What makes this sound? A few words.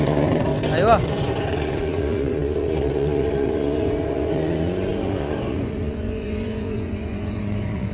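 car engine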